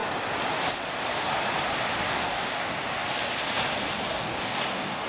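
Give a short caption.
Low ocean surf breaking and washing on the beach as a steady wash of noise, with wind rumbling on the microphone.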